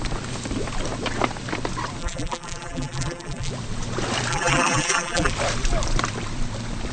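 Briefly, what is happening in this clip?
Water sloshing and pouring as a plastic tournament weigh bag is filled from a bass boat's livewell and bass are lifted out. Scattered short knocks and a steady low hum run underneath.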